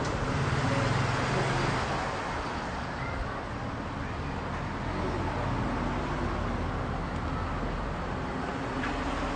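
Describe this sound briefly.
City street traffic.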